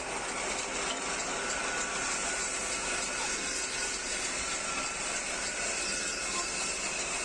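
Belt-driven metal-spinning lathe running, with a hand-held spinning tool pressed against a stainless steel pan blank turning on the mandrel: a steady hissing whir with a couple of faint, even high tones.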